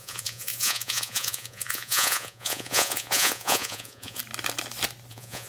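Foil wrapper of a 2014 Bowman Jumbo card pack crinkling and tearing as it is ripped open, in irregular bursts of rustling that stop near the end.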